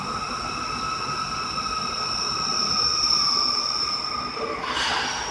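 FORSUN FS1630ATC automatic-tool-change CNC router running, its drives and spindle head giving a steady, high-pitched whine. The whine cuts off about four and a half seconds in and a short burst of hiss follows.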